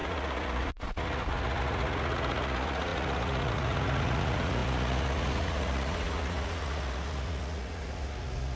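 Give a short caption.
Takeuchi TB230 mini excavator's diesel engine running at full throttle as it tracks across a concrete floor on standard rubber tracks, with a steady low engine tone under a broad rattling noise.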